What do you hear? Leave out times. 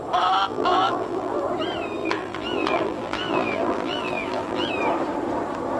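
Domestic hens calling while they feed.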